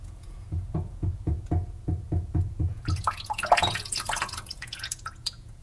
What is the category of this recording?
Sound effects > Objects / House appliances